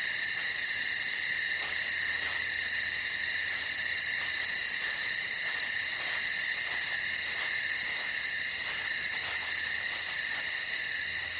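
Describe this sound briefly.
Night insect chorus: a steady, high-pitched trilling from many insects at once.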